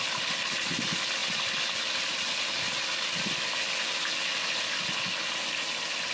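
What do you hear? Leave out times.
Hot cooking oil sizzling steadily as chicken fries: an even hiss with scattered small crackles.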